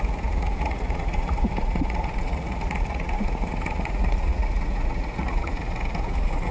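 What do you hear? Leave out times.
Underwater ambience heard through a waterproof camera housing: a steady low rumble and hiss with scattered faint ticks and clicks.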